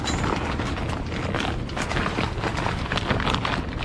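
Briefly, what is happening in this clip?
Plastic snack packaging crinkling and cardboard boxes being shifted while rummaging through trash inside a dumpster, many short irregular rustles and knocks. A steady low hum runs underneath.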